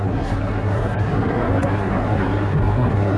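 Steady road and engine noise inside a moving SUV's cabin: a low hum under an even rushing sound.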